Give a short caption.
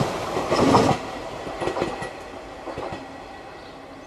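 Diesel locomotives 20142 (Class 20) and D8 running past with wheels clattering over the rail joints.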